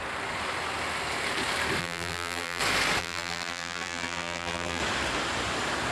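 Two cars driving past close by, one after the other: a rush of tyre and engine noise that swells to its loudest about two and a half seconds in as the first goes by, then rises again slightly near the end as the second, a Dacia, passes.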